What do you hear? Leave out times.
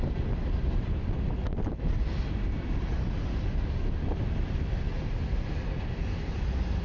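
Loaded freight train of covered hopper cars rolling past close by: a steady, loud rumble of steel wheels on rail.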